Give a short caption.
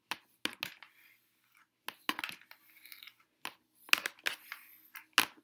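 Hair being combed with a plastic vent comb and pressed with a flat iron.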